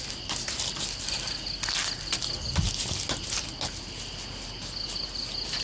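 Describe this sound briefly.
Hands working wet mud and sticks, with scattered clicks and soft slaps, over insects chirping in bursts.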